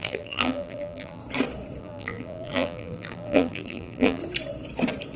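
A person chewing a bite of crisp pickle with the mouth closed: faint, irregular wet crunches, about one or two a second.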